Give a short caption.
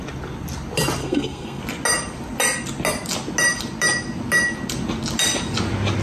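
Metal fork and spoon clinking and scraping against a ceramic bowl while spaghetti is twirled and eaten: many short sharp clinks, some ringing briefly.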